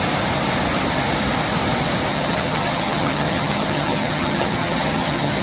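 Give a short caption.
Steady rushing of a small waterfall, water spilling over a rock ledge and splashing into a pool below.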